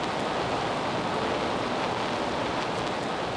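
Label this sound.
hiss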